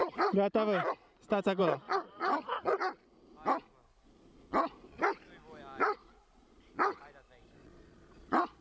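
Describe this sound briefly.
Several large shepherd dogs barking over and over, their barks overlapping in quick runs.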